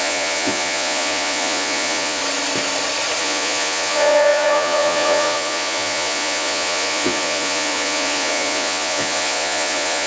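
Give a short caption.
Kval MLX CNC door machine's router spindles running steadily while routing lock-side pockets into a door, a constant high rush over a low hum with a few faint clicks.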